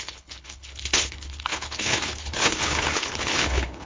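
A small advent-calendar package being unwrapped by hand: its wrapping crinkles and rustles in uneven handfuls, busiest in the second half.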